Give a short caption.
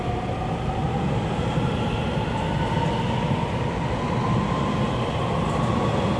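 Taiwan Railways EMU3000 electric multiple unit pulling away and gathering speed, its traction motors giving a whine that rises slowly in pitch over a steady rumble of wheels on rail.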